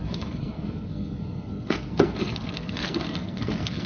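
Plastic wrapping crinkling as a plastic-wrapped wok is handled, with two sharp knocks about two seconds in.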